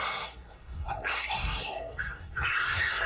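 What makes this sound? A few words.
child voice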